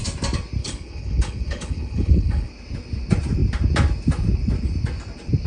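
Irregular light clicks and taps of small metal burner parts being handled and set on a Samsung gas range cooktop, about a dozen, the loudest just before the end. A steady high-pitched hum and a low rumble run underneath.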